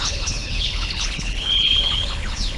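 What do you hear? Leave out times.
A chorus of small songbirds singing and chirping.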